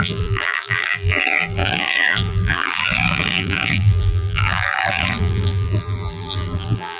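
A hand tool scraping and cutting wood in a run of rough, irregular strokes, one every half-second to second, stopping a little after five seconds in. A faint steady hum runs underneath.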